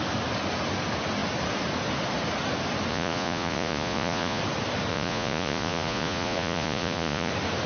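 Mountain stream cascading over rocks right beside the microphone: a loud, steady rush of water.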